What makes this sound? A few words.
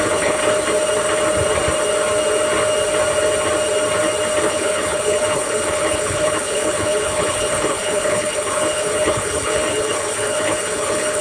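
stand mixer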